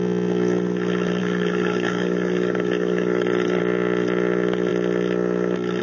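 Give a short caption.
General Electric tube radio's speaker putting out a loud, steady mains hum, with faint broadcast sound shifting underneath it. The hum is the sign of a bad filter capacitor, which drowns out the station.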